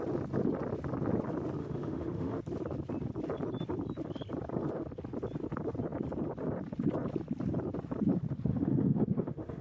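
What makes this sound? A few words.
wind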